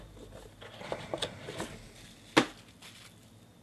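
Hands handling a cardboard trading-card box and its cards: small clicks and light rustling, with one sharp knock about two and a half seconds in.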